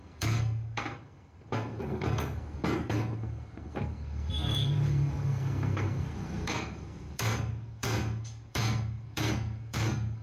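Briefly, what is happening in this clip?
Hand hammer striking a steel drift on a truck driveshaft universal joint's bearing cup to drive the cup through the yoke.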